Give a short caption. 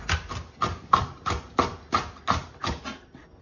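Kitchen knife slicing a green capsicum (bell pepper) into strips on a bamboo cutting board.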